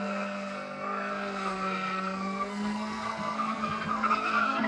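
A sedan's engine held at high revs at a steady pitch while its front tires spin and squeal on the pavement in a burnout. The revs drop near the end.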